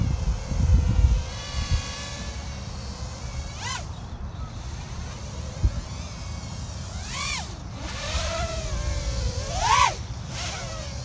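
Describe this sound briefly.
Small 3-inch FPV quadcopter on 1105 6000KV brushless motors and a 3S battery flying acro: a high, buzzing whine of motors and props that glides up and down with the throttle, with several quick sharp rises as it punches out and swoops past.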